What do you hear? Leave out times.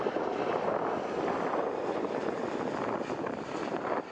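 Airbus A340-200's four CFM56 turbofan engines at high thrust as the jet runs down the runway on its takeoff roll: loud, steady jet engine noise with a faint high whine over it.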